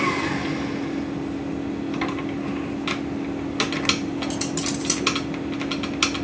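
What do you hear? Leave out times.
Electric stand mixer whisking egg whites at high speed.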